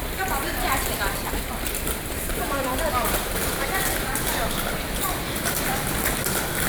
Taipei, Taiwan - Walking in the MRT stations
Songshan District, MRT Songshan Airport Station, 松山機場